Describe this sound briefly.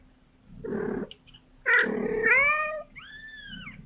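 Newborn kitten mewing repeatedly: about six to seven high, pitched cries with short gaps, some rising and falling in an arch, the last few louder and harsher.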